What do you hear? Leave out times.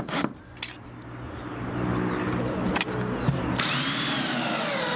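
Cordless 18-volt drill/driver driving screws into pine trim boards, in several separate runs. Its motor whine rises and dips in pitch with the trigger and the load, with short runs of sharp clicks between the runs.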